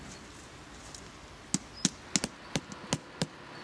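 Rubber mallet tapping a concrete paving block down onto its concrete bed to set it to height beside the drainage channel: a quick run of about nine sharp knocks starting a little under two seconds in.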